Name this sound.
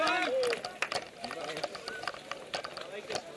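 crowd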